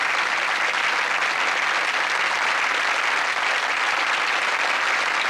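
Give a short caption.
Sitcom studio audience applauding steadily: a dense, unbroken wash of clapping at the episode's close.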